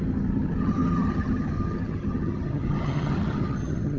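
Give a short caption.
Prague tram running, heard from inside the car: a steady low rumble of the wheels on the track with a faint whine above it.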